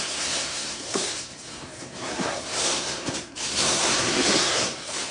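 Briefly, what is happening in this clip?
Thin plastic packing bag rustling and crinkling in uneven bursts as it is handled and pulled off a boxed appliance.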